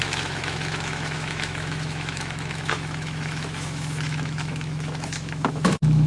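Steady low drone of a truck moving slowly while towing, with scattered crackling and clicking. It cuts out for an instant about six seconds in and comes back louder.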